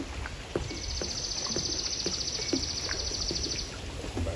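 A small creature's high, fast, even trill lasting about three seconds, starting about half a second in, over faint scattered ticks and a low rumble.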